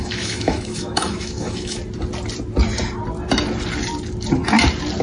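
Hands kneading raw ground-beef meatball mixture in a glass bowl: faint squishing of the meat, with a few light knocks against the bowl, the loudest near the end.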